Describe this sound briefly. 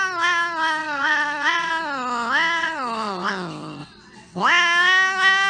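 Domestic cat yowling: two long drawn-out calls whose pitch wavers up and down.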